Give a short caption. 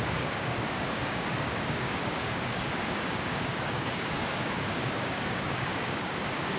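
Steady rush of creek water tumbling over the cascades.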